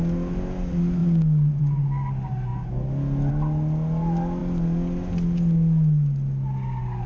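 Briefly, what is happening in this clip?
Car engine heard from inside the cabin under hard driving.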